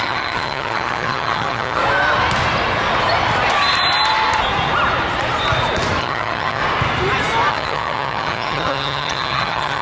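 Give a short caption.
Busy indoor volleyball tournament hall: a steady din of many voices, echoing in the large space, with the knocks of volleyballs being hit and bouncing on the courts.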